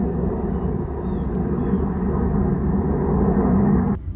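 Fixed-wing airplane passing overhead: a steady, broad rumble that swells slightly and then cuts off suddenly near the end.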